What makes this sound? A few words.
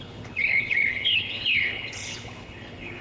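bird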